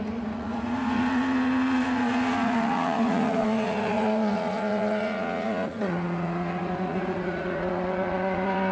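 Peugeot 205 race car's engine held at high revs under full throttle on a hillclimb. About six seconds in there is a brief break and drop in pitch, as from an upshift, and it then pulls on at slightly lower revs.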